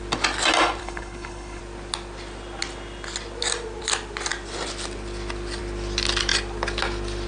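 Aluminium foil and foil takeaway trays being handled, with scattered faint crinkles and light clicks of a spoon against them; the loudest crackle comes about half a second in.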